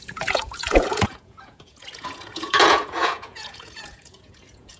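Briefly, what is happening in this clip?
Water pouring and splashing into a stone basin as a metal bowl is rinsed.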